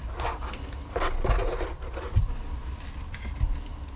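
A handful of short scrapes and rubs from gloved hands handling an EVA foam arm piece, each stroke brief and separate, with a few soft low thuds as the foam is moved on the work mat.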